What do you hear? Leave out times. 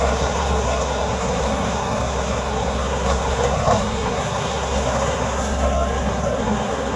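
Bobcat T590 compact track loader's diesel engine running steadily as the machine works the ground.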